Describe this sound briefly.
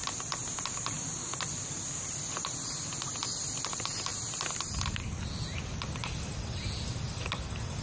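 Steady high-pitched drone of insects, with scattered sharp ticks and taps throughout.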